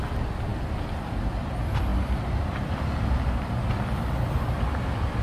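Steady low rumble of road traffic, with a few faint clicks.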